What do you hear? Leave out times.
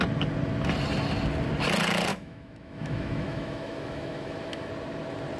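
Power tool driving the battery hold-down bolt through a 13 mm socket on an extension, running in short bursts.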